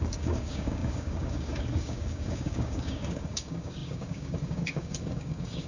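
Open wood cooking fire crackling over a low, steady rumble, with scattered sharp pops.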